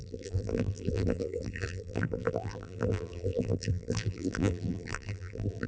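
Water heard through a camera held underwater: muffled sloshing and bubbling, with many irregular sharp clicks.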